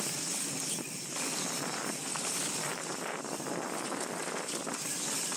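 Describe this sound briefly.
Mountain bike being ridden along a rough trail: tyres on the dirt and the bike rattling over the bumps, with a steady rushing noise and many sharp knocks.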